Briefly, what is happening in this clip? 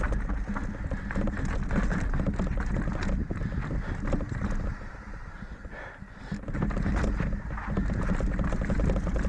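Mountain bike descending a rocky dirt trail: tyres rolling over dirt and rock, with frequent knocks and rattles from the bike over the rough ground. Heavy wind buffeting on the bike-mounted camera's microphone.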